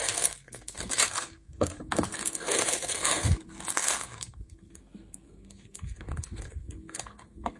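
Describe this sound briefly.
Plastic archival negative sleeves rustling and crinkling as pages of film negatives are handled and turned in a storage box, with small taps and clicks.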